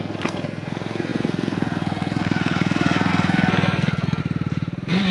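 Motorbike engine running under way, its firing pulses steady as it rides, growing louder toward the middle and easing off again. A short voice sound comes near the end.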